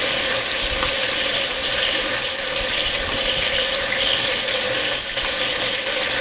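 Bacon lardons sautéing in olive oil in a frying pan: a steady sizzling hiss with scattered small pops and crackles.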